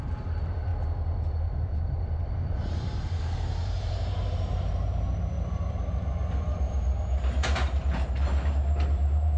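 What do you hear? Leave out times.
Diesel-electric locomotive (an EMD SD40-2XR with its 16-cylinder 645 two-stroke engine) running under load while switching cars: a heavy steady rumble, with a high whine that slides slowly up and down in pitch.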